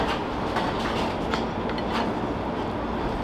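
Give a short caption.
Restaurant kitchen clatter: metal pans and utensils knock and clink again and again, some strikes ringing briefly, over a steady rushing kitchen noise.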